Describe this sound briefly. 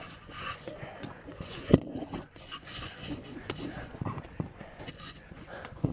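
Hiker walking on a rocky, gravelly mountain trail: irregular footsteps and knocks and rubbing from the handheld camera pole.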